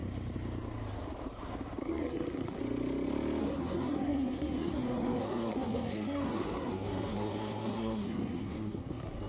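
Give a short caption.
Suzuki LT-Z 400 quad's single-cylinder four-stroke engine under way on a dirt track. Its pitch climbs and falls several times as the rider accelerates and eases off.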